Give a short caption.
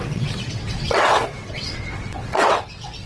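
Cement being mixed by hand in a concrete tray: a metal scoop and a small trowel scraping through the mix and knocking against the tray, in many short sharp clinks and some longer scrapes.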